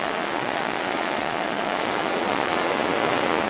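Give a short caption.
Ocean surf washing onto a beach.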